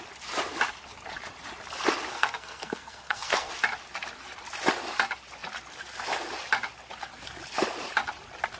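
Water being scooped with a bucket from a shallow muddy ditch and thrown out, a splash every second or so: bailing the pool dry to catch fish. The splashing stops near the end.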